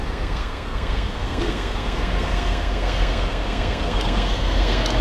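Steady outdoor rumble of wind buffeting the microphone over the noise of distant vehicles, with a faint steady tone coming in about one and a half seconds in.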